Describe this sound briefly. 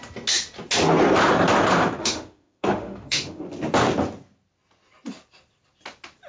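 Ratcheting PVC pipe cutter squeezed in quick strokes, each a sharp click and crunch, as its blade bites through a 1¼-inch PVC pipe.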